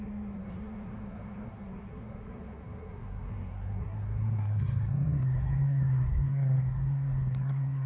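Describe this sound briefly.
Low steady droning rumble.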